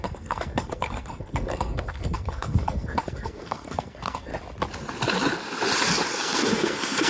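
Horse hooves clip-clopping on a dirt track, many quick irregular clicks. About five seconds in, it changes to a horse wading through a river, water splashing and rushing around its legs.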